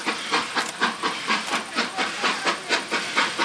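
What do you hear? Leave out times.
Steam locomotive working.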